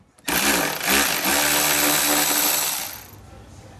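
Cordless ratchet motor running: a couple of short blips, then a steady whine for about two seconds before it stops, turning a bolt at the coolant-hose bracket in the engine bay.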